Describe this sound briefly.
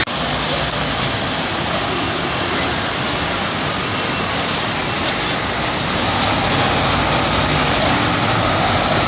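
Alstom Citadis 305 tram pulling away, its traction motors whining in several tones that rise in pitch as it speeds up and gets louder.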